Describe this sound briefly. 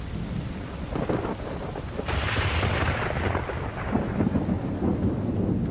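Rolling thunder: a steady low rumble.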